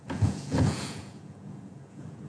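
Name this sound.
knocks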